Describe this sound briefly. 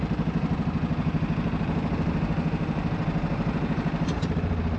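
Small outrigger fishing boat's engine running steadily under way, a low, even drone.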